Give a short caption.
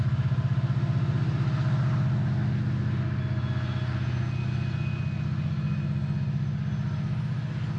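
Montana Rail Link diesel locomotives working a freight train of grain hopper cars: a steady low engine drone over the rumble and rattle of wheels on rail.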